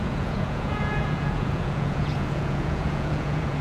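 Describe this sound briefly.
City street traffic noise.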